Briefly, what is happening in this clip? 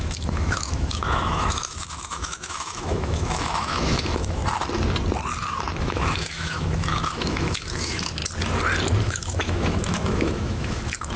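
Close-miked crunching and chewing of Harvest Snaps green pea and black bean snack crisps. There are crisp bites and dense crackly chewing throughout, with a couple of brief pauses.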